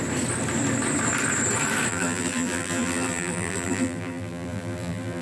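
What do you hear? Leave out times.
Model train, a steam tram locomotive pulling freight and tank wagons, running along the track.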